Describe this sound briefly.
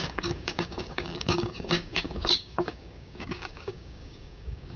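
Thin plastic PET bottle being pierced and cut with a utility knife: sharp, irregular clicks and crackles of the plastic, coming in bunches with quieter gaps between.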